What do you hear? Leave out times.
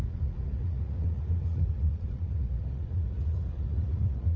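A car driving, heard from inside it: a steady low rumble of engine and road noise.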